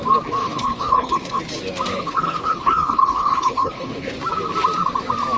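Several caged zebra doves (perkutut) singing at once: overlapping runs of quick, short, rising-and-falling cooing notes, pausing briefly twice.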